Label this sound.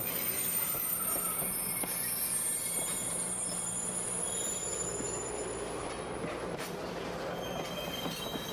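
train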